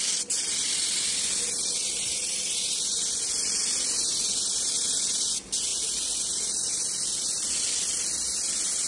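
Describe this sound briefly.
Compressed-air paint spray gun hissing steadily as it sprays paint.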